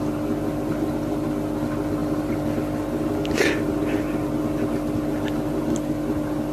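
Steady low hum of a bubble tube lamp's air pump, with one short, sharp noise about three seconds in.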